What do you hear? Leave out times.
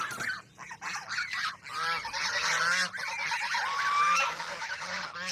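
A flock of white domestic geese honking and calling over one another, with many overlapping calls.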